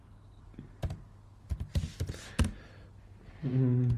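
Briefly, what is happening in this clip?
Keystrokes on a computer keyboard: irregular clicks in short runs as a word is typed.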